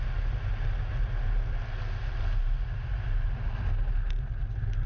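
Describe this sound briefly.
Car driving at speed on a snow-covered track, heard through a camera mounted outside on the body: a loud, steady low rumble of wind buffeting the microphone mixed with tyre and road noise, the engine barely distinct.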